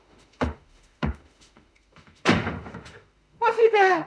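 Three sharp knocks about two-thirds of a second apart, then a louder bang that rings on briefly. Near the end a voice cries out.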